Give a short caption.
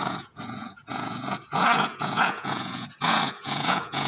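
Young American Pit Bull Terrier growling steadily while tugging on a rubber ring toy: play growling during a game of tug.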